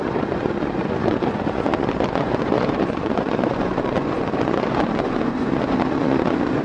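Bajaj Dominar 250's single-cylinder engine running hard at highway speed, pulling up toward 100 km/h, with wind rushing over the helmet-mounted microphone.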